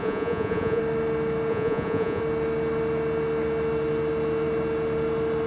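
Steady electrical hum: one constant mid-pitched tone over a faint hiss, unchanging throughout.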